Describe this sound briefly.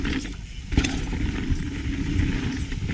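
Mountain bike riding down a dirt and rock trail: a steady rush of wind on the camera over the rumble of tyres, with sharp knocks as the bike hits bumps.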